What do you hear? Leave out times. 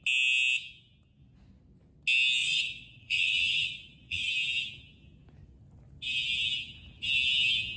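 Simplex TrueAlert horn strobes sounding the temporal-3 evacuation signal: three horn blasts, a pause.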